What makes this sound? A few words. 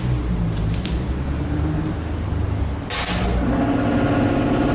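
rocker arms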